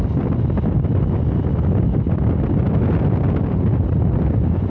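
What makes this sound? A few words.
vehicle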